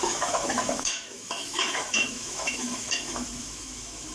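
Slotted metal spoon stirring a thick onion-tomato masala in an aluminium pressure cooker, with irregular scrapes and clinks against the pot. The clinks thin out after about three seconds.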